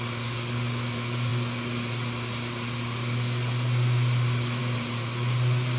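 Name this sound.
motor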